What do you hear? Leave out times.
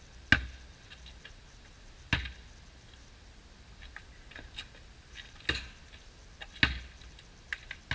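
Basketball bouncing on an asphalt driveway: about ten loud, sharp bounces at uneven intervals, with fainter taps and clicks between them.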